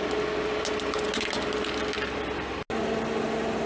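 Hard plastic toy cracking and snapping under a slowly rolling car tyre: a run of sharp crackles lasting about a second and a half, over the steady hum of the car's engine.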